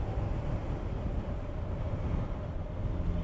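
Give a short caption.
Motorcycle engine running on the move, its pitch rising several times as it accelerates and dropping back between, over steady wind noise.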